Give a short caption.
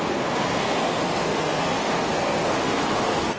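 Floodwater rushing steadily over a flooded road: a continuous, even rush of water.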